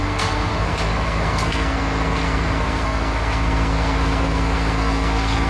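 Mobile crane's engine running steadily with a low, even hum while it holds a suspended load, with a few sharp clicks in the first two seconds.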